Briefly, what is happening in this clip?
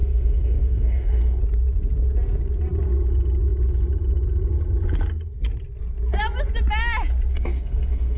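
Heavy, steady wind rumble buffeting the camera's microphone during a bike ride, mixed with road and tyre noise, with a few light clicks.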